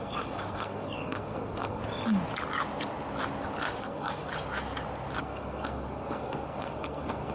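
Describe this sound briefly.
Close-miked chewing of a crunchy mouthful of raw cabbage leaf and spicy salad.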